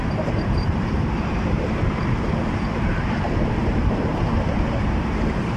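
Steady low rumble of wind on the microphone mixed with highway traffic noise, with no change throughout.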